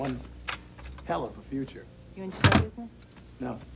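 Short bursts of a voice, and a door sound that is the loudest moment, about two and a half seconds in, as the hotel room door is opened.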